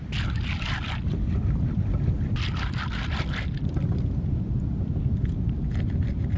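Seawater swishing and splashing in two rushes, about a second and about two and a half seconds in, over a steady rumble of wind and surf, as the catch is rinsed of sand in the sea. Light scraping clicks follow near the end.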